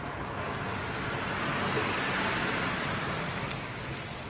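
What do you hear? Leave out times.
Steady road traffic noise, with motor vehicles rumbling by.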